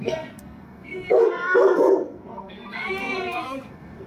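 A dog barking: three loud, short barks in quick succession between one and two seconds in, then a higher, drawn-out pitched call.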